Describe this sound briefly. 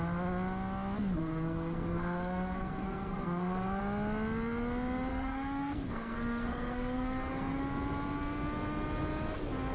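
Triumph Street Triple 675's three-cylinder engine running low.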